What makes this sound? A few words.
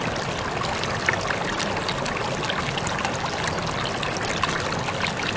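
stream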